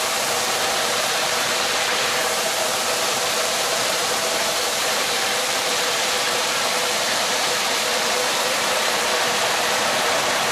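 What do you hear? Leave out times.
Steady roar of a high-output gas wok burner, with a wok of liquid bubbling and sizzling over it.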